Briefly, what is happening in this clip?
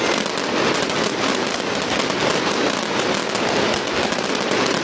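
Fireworks display.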